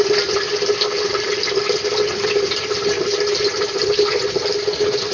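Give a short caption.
Fish pieces frying in hot oil in a wok: a steady sizzle full of fine crackles, with a steady hum underneath.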